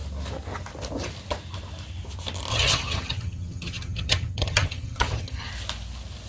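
Paper rustling and handling noise as a picture book's pages are turned, with scattered soft clicks over a low steady hum.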